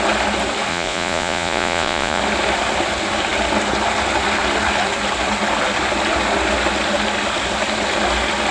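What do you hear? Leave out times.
Water rushing steadily as it swirls and drains down the hole of a whirlpool vortex, with a faint steady hum underneath.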